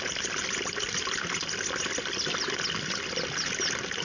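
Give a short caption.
Running water trickling and splashing steadily, a dense patter of small splashes over a continuous rush.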